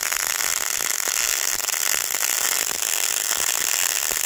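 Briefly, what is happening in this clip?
CO2 semi-automatic (gas-shielded) welding arc on low-current solid wire, laying a vertical fillet weld: a steady crackling hiss.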